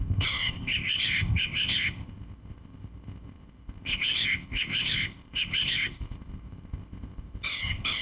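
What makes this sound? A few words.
songbird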